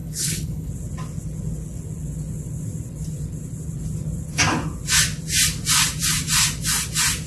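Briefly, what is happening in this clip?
A paintbrush stroking watered-down chalk paint onto a wooden headboard.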